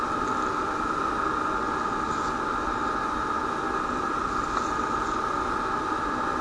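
Steady background rumble and hiss from an outdoor nest-cam microphone, with a faint constant hum and no distinct event.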